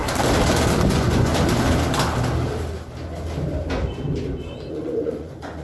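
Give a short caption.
Domestic pigeons cooing, many calls overlapping without a break.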